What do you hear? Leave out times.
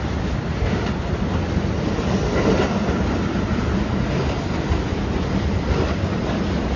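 New York City subway R42 cars running on an elevated steel line.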